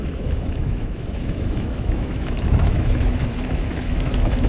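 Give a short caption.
Mountain bike being ridden along a dirt trail: wind buffeting the action camera's microphone over the rumble of the tyres on the ground, with a few sharp clicks and rattles from the bike.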